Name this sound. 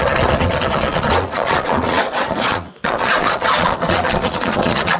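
reciprocating saw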